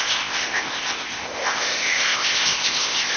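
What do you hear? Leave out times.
Professional high-velocity pet dryer (turbine blower) running steadily, blowing air through its hose onto a dog's wet coat. The rush of air swells and changes in tone again and again as the nozzle is moved over and into the fur, over a steady motor hum.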